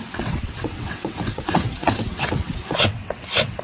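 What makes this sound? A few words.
food preparation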